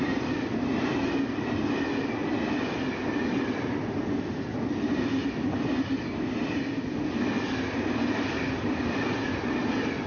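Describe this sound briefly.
Intermodal container freight wagons rolling past close by, a steady rumble and clatter of wheels on the rails.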